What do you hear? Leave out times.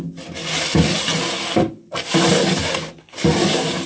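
A metal baking tray being pushed into a steel wood-stove oven, scraping over the oven floor in several separate pushes.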